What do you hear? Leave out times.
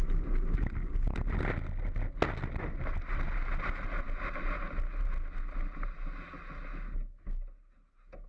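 Unpowered gravity sidecar soapbox rolling fast downhill on tarmac.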